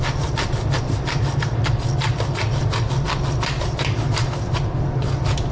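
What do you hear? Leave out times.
Black pepper grinder twisted by hand over a fish fillet.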